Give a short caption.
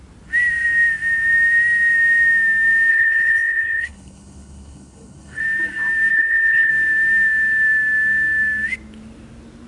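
A person whistling one high note: a quick run of about seven short pips.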